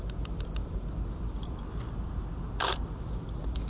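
A DSLR shutter fires once with a loud, sharp click about three seconds in, followed by a smaller click. Before it come a few faint ticks, all over a steady low background rumble.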